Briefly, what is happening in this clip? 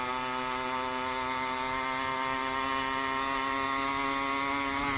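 Two-stroke Phantom motorized-bicycle engine buzzing at high revs under throttle.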